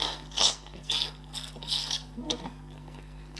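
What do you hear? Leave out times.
Close-miked chewing and wet mouth sounds of people eating fufu, okra soup and chicken by hand.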